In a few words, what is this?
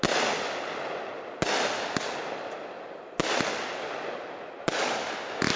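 firework cake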